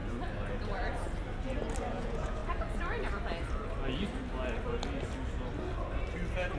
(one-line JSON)
{"title": "Rue Beaumont, Uewerstad, Luxembourg - short walk", "date": "2014-07-04 21:50:00", "description": "short walk in Rue Beaumont, location of the first radio broadcast station of Luxembourg, 1924\n(Olympus LS5, Primo EM172)", "latitude": "49.61", "longitude": "6.13", "altitude": "314", "timezone": "Europe/Luxembourg"}